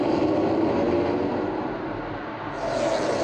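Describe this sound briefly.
MotoGP racing motorcycles.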